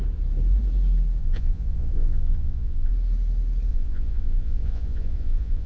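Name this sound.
vehicle engine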